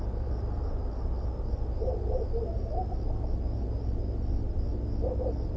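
Night ambience: crickets chirping in a steady pulse over a low rumble, with an owl hooting softly about one and a half seconds in and again near the end.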